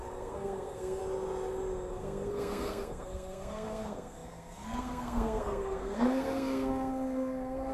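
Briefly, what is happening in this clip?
Engine of a radio-controlled aerobatic model airplane running as it flies overhead, its pitch dipping and climbing again several times as the plane swoops and passes.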